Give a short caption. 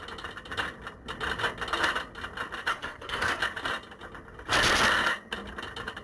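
Camera rattling loose in a bicycle basket while the bike is ridden: a constant, irregular clatter of knocks and rattles.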